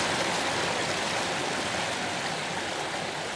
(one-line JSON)
{"title": "Bastendorf, Tandel, Luxemburg - Bastendorf, Am Haff, small stream Lann", "date": "2012-08-07 11:15:00", "description": "Im Dorfzentrum auf einer kleinen Straße, die parallel zur Hauptdurchfahrtstsraße verläuft. Der Klang des kleinen, lebendigen Flusses Lann, der quer durch den Ort fliesst.\nIn the center of the town on a small street, parallel to the main street. The sound of the small, vivid stream Lann that flows through the town. In the background passing by traffic from the main street.", "latitude": "49.89", "longitude": "6.17", "altitude": "222", "timezone": "Europe/Luxembourg"}